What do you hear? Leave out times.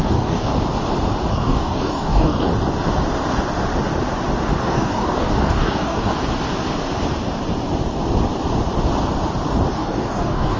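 Ocean surf breaking close in and washing up the sand: a loud, unbroken rush of water noise.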